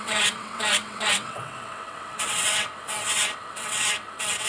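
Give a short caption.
Electric nail drill (e-file) running with a steady whine while its sanding band grinds gel polish off a fingernail in quick repeated passes, each pass a short rasping burst, with a few brief pauses.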